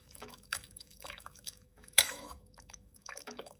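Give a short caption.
Slotted metal spoon stirring thick meat sauce in a crock pot insert: wet squelching, with light scrapes and three sharp clinks of the spoon against the crock.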